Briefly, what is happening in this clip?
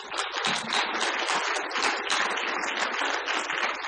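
Audience applauding, many hands clapping at once; it breaks out suddenly and keeps up steadily.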